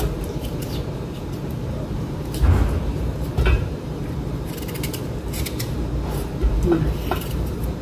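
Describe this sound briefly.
Kitchen knife peeling a potato by hand: scattered light scrapes and clicks of the blade cutting the skin.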